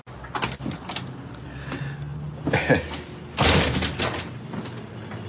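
Handling noise and scattered knocks as a phone camera is carried about, with a brief hiss and then one sharper knock, door-like, about three and a half seconds in.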